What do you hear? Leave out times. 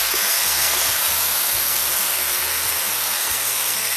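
Soy-based dipping sauce sizzling in a hot stainless steel skillet around sesame-crusted ahi tuna steaks.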